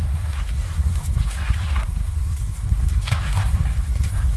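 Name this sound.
waterbird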